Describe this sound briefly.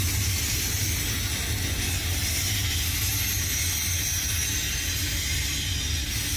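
Double-stack intermodal well cars of a freight train rolling past: a steady rumble of steel wheels on the rails with a high hiss over it.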